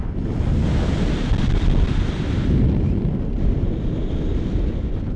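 Airflow buffeting an action camera's microphone on a tandem paraglider in flight: a loud, unsteady rush of wind, gusting hardest about one and a half seconds in.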